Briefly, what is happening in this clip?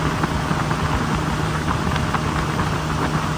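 A motorboat's engine running steadily under a rush of wind and water noise.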